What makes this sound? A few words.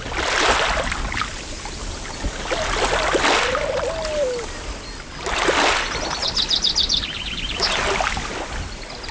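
lake waves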